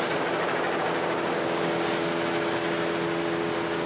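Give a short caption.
Steady mechanical drone from idling machinery.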